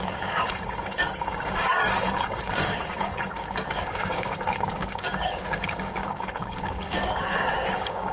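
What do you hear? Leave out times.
A metal ladle stirring a thick fish curry in a metal kadai, scraping and clinking irregularly against the pan's sides, over a steady low hiss.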